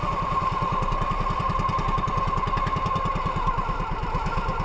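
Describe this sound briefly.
Small outrigger fishing boat's engine running steadily.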